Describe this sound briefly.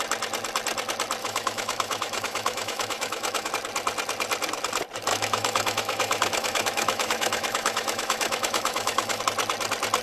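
Steady, rapid mechanical clatter over a low hum, like a small machine running.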